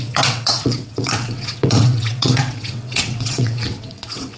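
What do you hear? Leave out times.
A metal spoon stirring cubed raw chicken through a thick, wet marinade in a stainless-steel bowl.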